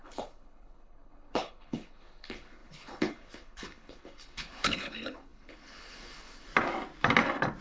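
Handling noise from someone moving about a wooden deck and table: scattered knocks, taps and rustles, a few seconds apart, with a louder cluster of knocks and rustling near the end as a hand reaches for a phone on the table.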